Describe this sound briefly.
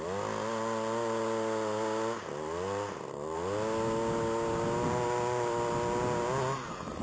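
Echo PPT2400 pole pruner's 25cc two-stroke engine revving high with a wavering pitch.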